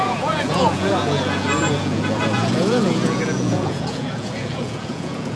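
Men's voices talking inside a car cabin over the steady drone of the vehicle's engine and road noise. The low engine drone swells about half a second in and eases off about three and a half seconds in.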